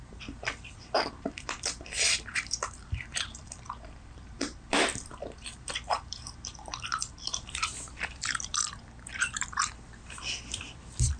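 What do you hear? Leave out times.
Bubble gum being chewed close to the microphone.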